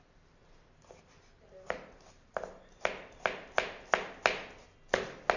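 Knife chopping a carrot on a plastic cutting board: a run of about ten sharp chops, roughly three a second, starting about one and a half seconds in.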